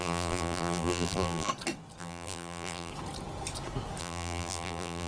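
Bowls and eating utensils clinking at a table where people are eating, with three sharp knocks close together about one and a half seconds in, over a steady low room background.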